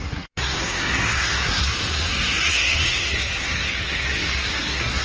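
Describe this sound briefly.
Wind buffeting an outdoor microphone.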